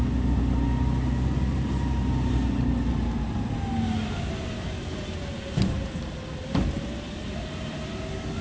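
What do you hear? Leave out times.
Car engine and road noise heard from inside the cabin while driving slowly on a rough village lane, with a whine that rises and falls with speed.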